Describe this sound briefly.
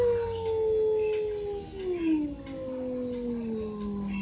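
Small 12 V DC motor running with a whine whose pitch follows its speed as the supply is adjusted by a potentiometer.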